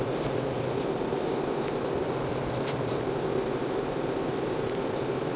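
A steady low mechanical hum of room noise, with a few faint, brief rustles.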